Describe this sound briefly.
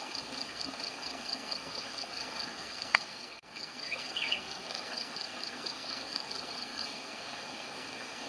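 Low, steady stream ambience.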